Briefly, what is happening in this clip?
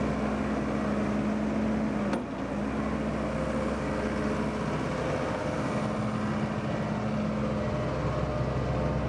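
Case crawler excavator's diesel engine running steadily under load. Its pitch steps up and down several times as the machine is worked.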